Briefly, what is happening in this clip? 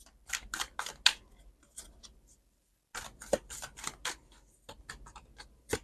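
A deck of tarot cards being shuffled by hand, the cards slipping and slapping against each other in quick papery clicks.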